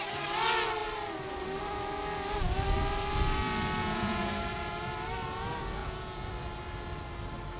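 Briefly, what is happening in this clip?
Small quadcopter drone's propellers spinning up for takeoff.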